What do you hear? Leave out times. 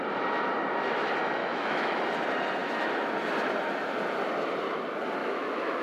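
Airliner's engines passing by.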